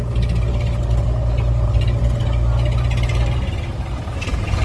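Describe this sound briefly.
Diesel engines running steadily.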